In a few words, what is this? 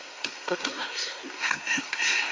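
chopping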